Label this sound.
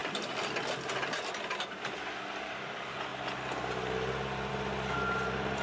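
tie handler machine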